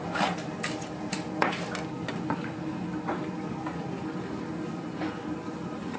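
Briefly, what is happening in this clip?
Metal kitchen utensils and dishes clattering and clinking in many sharp, irregular clicks over a steady hum.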